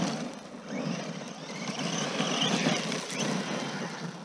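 Redcat TR-MT10E 1/10-scale electric monster truck running on a 2S battery across loose gravel: motor whine and tyre noise in the gravel, fading as it drives away near the end.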